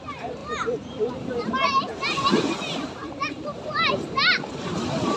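Small waves breaking and washing up a sandy shore, with children's high-pitched calls and squeals from the water, loudest in short bursts near the middle and about four and a half seconds in.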